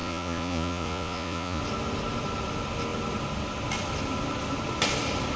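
Badminton rackets striking a shuttlecock: two sharp hits during a rally, a fainter one about four seconds in and a louder one about a second later, over a steady low hum.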